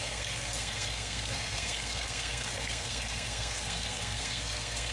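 Kielbasa pieces sizzling in a frying pan as they brown: a steady hiss with irregular small crackles, over a low steady hum.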